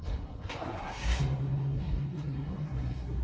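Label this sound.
motorcycle engine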